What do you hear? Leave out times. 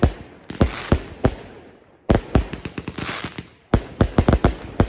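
Firework barrage.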